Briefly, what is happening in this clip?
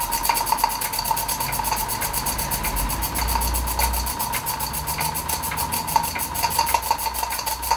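Small model steam engine running, a fast, even chuff of exhaust beats over a steady hiss. It is running smoothly after a fresh oiling.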